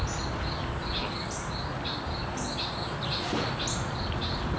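Small birds chirping in short, high notes several times a second, over a steady outdoor background, with a single faint click about three and a half seconds in.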